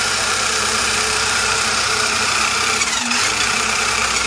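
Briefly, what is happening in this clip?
ZD Racing Rocket 1/8-scale 4WD RC rally car's brushless motor and drivetrain spinning the wheels off the ground on a 3S LiPo battery, a loud steady whine.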